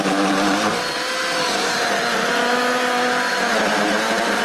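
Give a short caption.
Milwaukee M18 Fuel cordless electric chainsaw cutting through a fallen log: the motor's whine sags and recovers as the chain bites into the wood.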